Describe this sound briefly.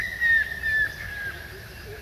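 A bird calling in the background.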